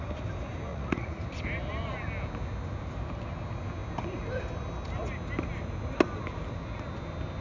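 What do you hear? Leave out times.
Tennis balls struck by racquets and bouncing on a hard court during play, heard as scattered sharp pops.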